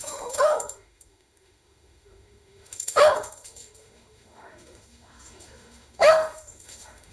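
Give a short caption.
Small shaggy dog barking.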